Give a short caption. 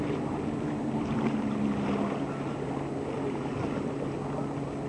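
Wind on the microphone and small waves lapping at the lakeshore, with the low drone of a distant motorboat engine that shifts slowly in pitch.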